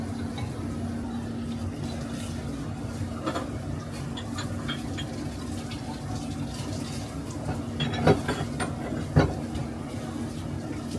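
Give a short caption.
Steady kitchen hum, with a few light knocks from handling stainless steel tray and bowl while a steak is pressed into breadcrumbs.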